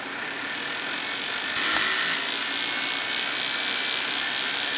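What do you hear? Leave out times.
Brushed DC motor armature spinning in the field of an external permanent magnet, without its yoke: the commutator brushes make a whirring hiss with a steady whine.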